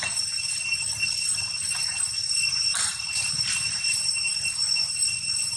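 A steady high-pitched whine with overtones, and a single sharp click a little past halfway.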